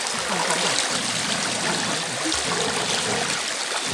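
Shallow stream rushing over a smooth rock bed: a steady, even sound of running water.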